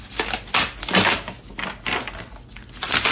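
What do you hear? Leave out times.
A deck of tarot cards shuffled by hand: a quick, irregular run of card flicks and slaps.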